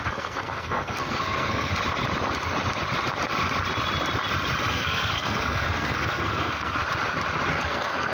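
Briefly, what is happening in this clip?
Motorcycle riding on a wet road at about 50 km/h: a steady rush of wind, tyre hiss and engine.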